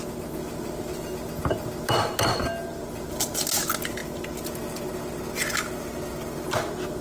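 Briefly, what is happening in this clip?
Eggshells cracking.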